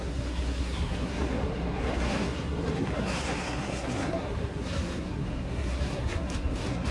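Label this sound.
freight train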